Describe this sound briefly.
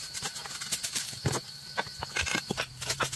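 Mason's trowels working wet concrete and mortar on brick: bursts of gritty scraping as the mix is spread, broken by many sharp taps of steel trowels on bricks.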